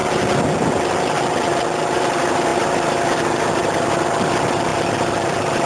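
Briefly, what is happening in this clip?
A vehicle's engine running steadily while driving, with a constant hum over an even hiss.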